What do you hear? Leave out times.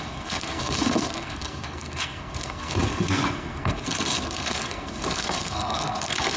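Plastic wrapping crinkling and rustling, with scattered sharp knocks, as plastic-wrapped plastic wheels and parts of a kids' ride-on car are shifted about in their cardboard box.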